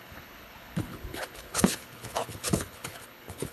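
Cardboard shipping box being opened by hand, its flaps pulled back and handled. It makes a string of irregular scrapes and knocks, the loudest about one and a half seconds in.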